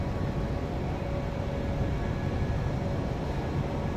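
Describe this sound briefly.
Steady low background rumble with a faint steady hum.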